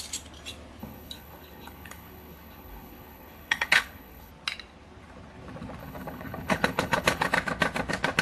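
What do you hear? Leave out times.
Thin metal cut-outs clinking and clattering against a metal licence plate as they come off and are put back on a magnetic plate frame: scattered sharp clicks.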